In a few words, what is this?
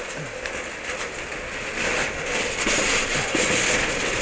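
handling noise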